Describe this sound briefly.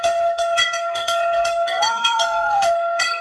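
A bell rung rapidly and unevenly: quick, irregular clapper strikes over one sustained ringing note.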